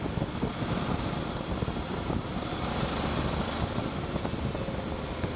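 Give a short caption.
Motorcycle engine running at road speed with heavy wind rush on the microphone; the engine note rises and falls with the throttle through the bends, and the wind hiss swells several times.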